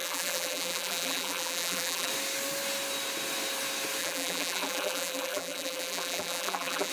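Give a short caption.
Shop vacuum switched on, running steadily with a high whine as its hose sucks aluminum chips off the mill bed.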